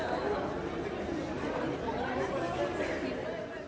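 Crowd of young people chatting, many overlapping voices with none standing out, fading out near the end.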